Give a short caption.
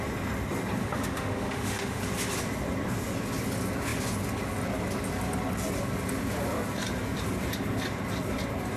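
Steady low rumble of a busy food stall, with a few sharp clicks and knocks of utensils and metal trays.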